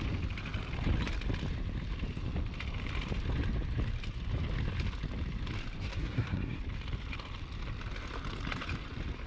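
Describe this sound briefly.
Downhill mountain bike running fast down a dirt trail: wind rumbling over the camera microphone together with tyre and trail noise, and the bike knocking and rattling over bumps now and then.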